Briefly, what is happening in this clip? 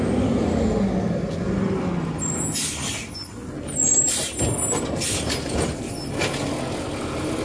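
An automated side-loader garbage truck's engine running steadily.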